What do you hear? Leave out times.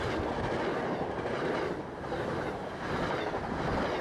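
MBTA commuter rail train of bilevel coaches running through a station at speed.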